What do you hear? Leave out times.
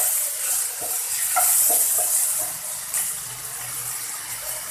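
Sliced mushrooms frying in oil in a nonstick pan, a steady sizzle.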